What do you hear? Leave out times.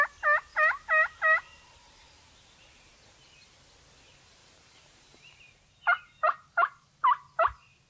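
Turkey calling close by.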